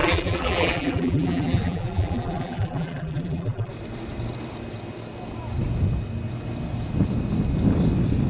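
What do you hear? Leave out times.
A chairlift ride with wind on the microphone and a low, steady hum from the lift's haul rope running over the tower sheaves.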